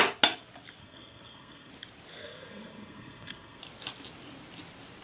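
Spoon clinking sharply against a ceramic plate twice near the start, then a man eating fried instant noodles and egg from the spoon, chewing with a few small clicks.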